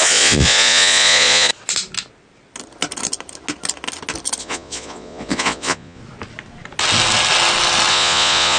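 A rotary tool with a cutting disc grinding into the screwdriver's plastic housing, its whine stopping about one and a half seconds in. Then a run of sharp scrapes and clicks as a blade trims the plastic, followed by the cordless screwdriver's small DC motor and gearbox running in two steady bursts of about two seconds each, with a short pause between.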